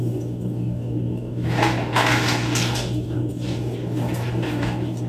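Steady low electrical hum of running aquarium equipment. About one and a half seconds in comes a second-long burst of bubbling, splashing water, and a shorter one near the end.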